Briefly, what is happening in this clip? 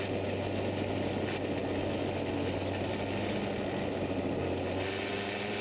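Rotax 125 cc two-stroke kart engine at racing speed, its pitch climbing under acceleration and falling back each time the driver lifts for a corner, over and over.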